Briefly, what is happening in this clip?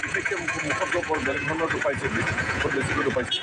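A man talking continuously, with steady vehicle engine noise in the background.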